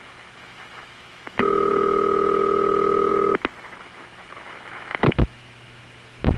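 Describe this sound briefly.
A 1970s Bell System long-distance call heard down the line. A few switching clicks come as the call is routed through a 4A toll switch, with no multifrequency tones.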